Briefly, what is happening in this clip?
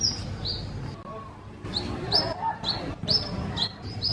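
A sunbird calling.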